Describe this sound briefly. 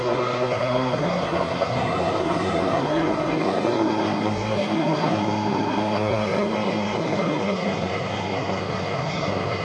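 A motorcycle engine running steadily while riding.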